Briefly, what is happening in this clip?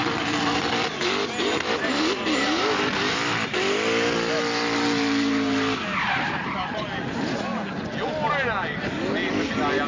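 Turbocharged V8 in a BMW E91 touring revving hard during a burnout, the revs swinging up and down again and again while the rear tyres spin and squeal.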